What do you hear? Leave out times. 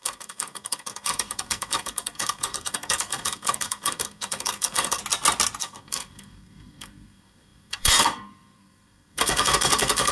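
Typewriter typing a short line.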